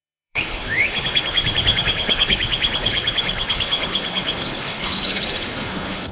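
Male northern cardinal singing: a short upward-slurred note, then a long rapid trill of repeated notes, then a shorter, faster, higher trill near the end.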